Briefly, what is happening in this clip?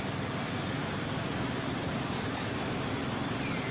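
Steady outdoor background hum and hiss, a low mechanical drone like distant road traffic.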